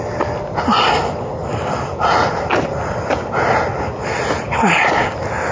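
A man breathing hard and heavily with exertion: a few loud, strained breaths and grunts spaced out over several seconds, with faint footstep clicks between them.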